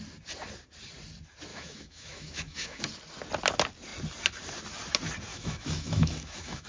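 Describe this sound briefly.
A cloth rag rubbing and wiping oil over an iron axe head in quick strokes, with scratchy rustling and small sharp clicks.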